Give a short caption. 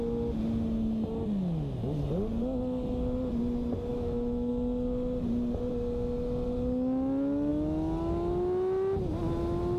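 Kawasaki ZX-6R inline-four sport bike engine at highway cruising revs under a steady rush of wind.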